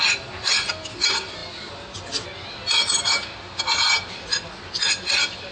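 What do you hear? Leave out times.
Metal spoon and fork scraping and clinking against a ceramic plate while eating, in quick irregular strokes with brief pauses.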